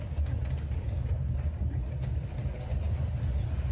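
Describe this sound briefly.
Steady low rumble of a Yurikamome rubber-tyred automated guideway train running at speed along its guideway, heard from inside the front of the cabin.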